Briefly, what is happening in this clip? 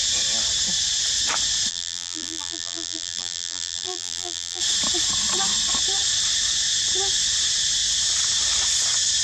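A steady, high-pitched chorus of insects droning without a break.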